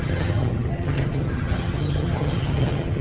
Homerton Hospital, Clapton, London, UK - Waiting for a blood test, Homerton Hospital
Usually when I go to this hospital for a blood test it is full of people waiting. Today was amazingly quiet, only 3 others. Even the nurse remarked on nobody being there. The piercing bleeps were just as loud though and it's remarkable how much low frequency sound is present in hospitals.
Greater London, England, United Kingdom, 24 October 2019